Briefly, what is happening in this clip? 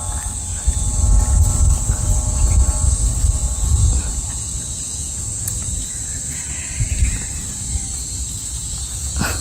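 A steady, high-pitched chorus of insects buzzing in the grass.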